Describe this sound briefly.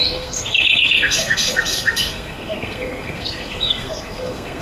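Songbirds singing.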